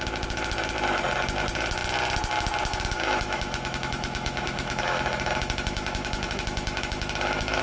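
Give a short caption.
Small two-stroke gasoline engine of a 1/5-scale Kraken RC Vekta.5 car running on its first start.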